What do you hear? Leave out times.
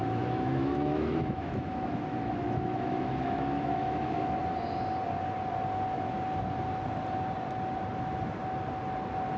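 Japanese railway level-crossing warning bell ringing steadily as the crossing is about to close. A car drives across.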